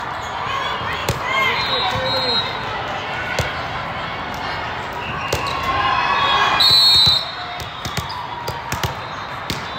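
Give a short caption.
Busy volleyball hall: many voices talking, with sharp knocks of volleyballs being hit and bounced on the courts.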